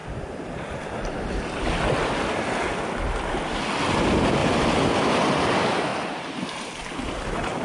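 Small surf waves breaking and washing up the beach, with wind buffeting the microphone. The wash swells to its loudest about four seconds in, then eases.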